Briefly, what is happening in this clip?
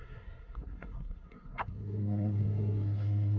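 Small splashes and knocks of water.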